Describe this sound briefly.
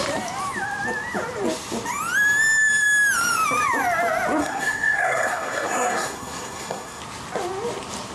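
A litter of ten-day-old puppies whimpering and squealing: many short, wavering cries overlapping.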